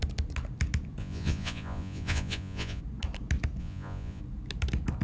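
Typing on a computer keyboard: rapid, irregular keystrokes clicking throughout.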